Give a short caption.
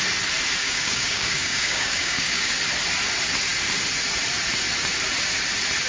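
Steady hiss of an automated car-body assembly line.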